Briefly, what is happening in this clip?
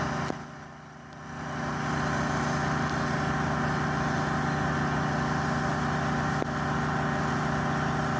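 Engine-driven pressure washer running steadily, with the hiss of the spray from the lance over the engine.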